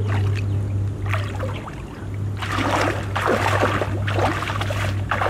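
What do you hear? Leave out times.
Legs wading through shallow muddy water.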